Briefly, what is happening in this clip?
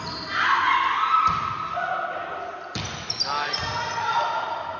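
Indoor volleyball being played: the ball slapping off players' hands and arms and bouncing on the court floor, a string of sharp hits at uneven spacing that echo in a large hall.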